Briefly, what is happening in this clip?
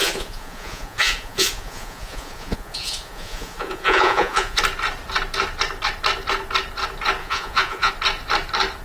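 Power drill with a countersink bit running as it cuts countersinks into a wooden board.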